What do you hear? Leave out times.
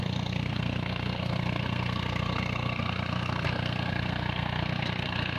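A tractor's diesel engine runs steadily, driving a tubewell pump that lifts water from about 300 ft down.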